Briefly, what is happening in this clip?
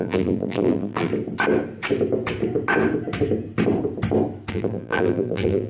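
A long wooden pestle pounds a coarse, wet peanut chutney paste in a heavy stone mortar.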